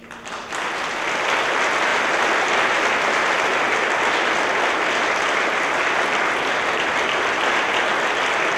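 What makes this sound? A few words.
applause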